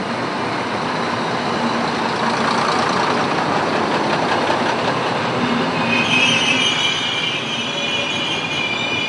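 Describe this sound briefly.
ALn 668 diesel railcar rolling past close by, its wheels rumbling over the track.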